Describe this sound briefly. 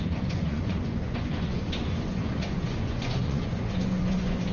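Steady rain-like noise with a low rumble underneath and scattered small ticks like drops. It runs evenly without a break.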